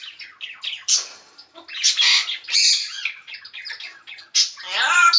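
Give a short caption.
African grey parrot squawking over and over, harsh loud calls with short whistled notes mixed in.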